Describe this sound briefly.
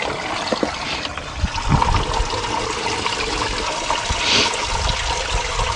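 Water running from a garden hose into a car's cooling system and trickling and splashing out during a coolant flush. A few knocks early on as the hose is pushed into place.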